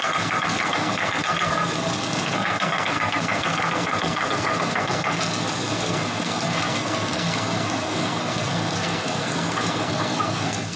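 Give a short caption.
Chopped garlic frying in oil in a nonstick pan, sizzling while a wooden spatula stirs and scrapes it around the pan.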